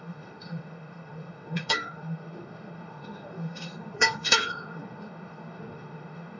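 Eating rice by hand from stainless steel plates: soft squelching and finger clicks, with ringing metal clinks of fingers or bangles on the plates, once about one and a half seconds in and twice in quick succession about four seconds in.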